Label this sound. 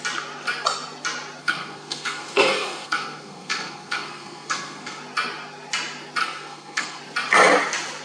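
ticking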